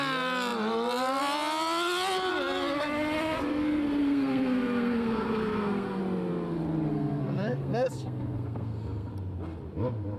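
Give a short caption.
Yamaha XJ6 inline-four with a straight-through 4-into-1 exhaust accelerating hard.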